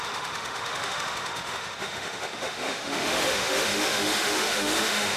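Ural sidecar motorcycle's flat-twin engine running, then revved: its pitch climbs about halfway through, holds, and eases back down near the end.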